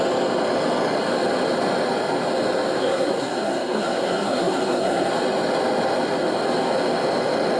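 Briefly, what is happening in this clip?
Hand-held gas torch burning with a steady, even rushing noise. It is playing on the tang of a 1084 steel blade to draw its temper back to soft.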